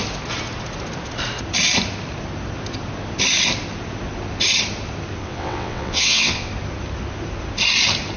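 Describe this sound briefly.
SNT Y60 micro 4WD RC car's tiny electric drive motor and gears whirring in short spurts as it is driven over small bumps.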